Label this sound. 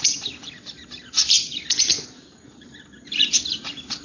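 lovebird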